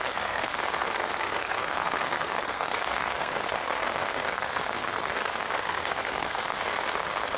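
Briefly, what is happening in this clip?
Heavy rain falling steadily on an umbrella overhead: an even, dense hiss with scattered drop ticks.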